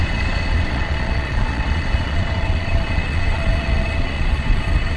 Building Construction, Next to the construction site, birds, traffic sound
Bade District, Taoyuan City, Taiwan